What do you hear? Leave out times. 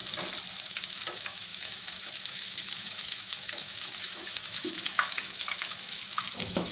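Punugu (fermented idli/dosa batter fritters) deep-frying in hot oil: a steady sizzle with scattered crackles. A steel slotted spatula stirs them through the oil, scraping the pan now and then.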